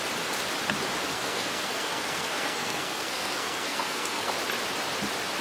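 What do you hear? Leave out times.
Steady rain falling on a forest, an even, dense hiss with a few individual drops ticking out now and then.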